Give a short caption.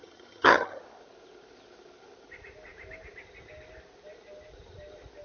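A bushbuck's alarm bark.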